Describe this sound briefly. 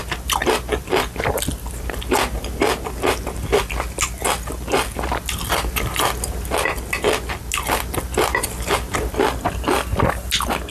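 Close-miked crunchy chewing and biting of kimchi.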